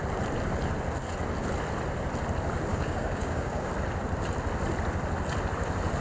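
Steady rushing of muddy floodwater pouring across a road, with wind noise on the microphone.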